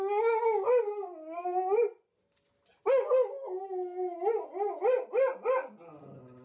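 Malamute–husky cross howling for about two seconds, then, after a short pause, a run of short rising-and-falling howls and moans: the dog's 'talking', which dips into a low moan near the end.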